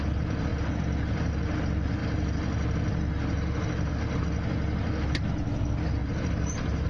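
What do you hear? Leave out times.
Tractor and belt-type round baler running steadily while baling hay, heard from inside the tractor cab as a constant, even machine noise with a strong low hum.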